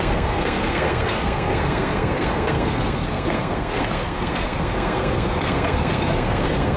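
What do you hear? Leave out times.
Class 59 diesel locomotive hauling empty aggregate hopper wagons approaches and passes, its EMD two-stroke V16 engine droning low.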